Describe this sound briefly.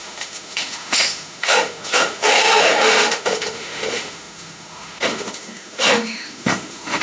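Hollow concrete blocks knocking and scraping as they are lifted out of a metal wheelbarrow and set down around a ground fire: a handful of separate clunks and scrapes.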